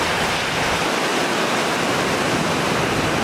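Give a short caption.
Hurricane-force wind blowing steadily with heavy rain.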